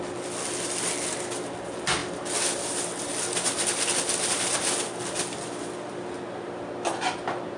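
Kitchen work sounds over a steady low hum: a single sharp knock about one and a half seconds in, light clicks and clatter, and a couple more knocks near the end.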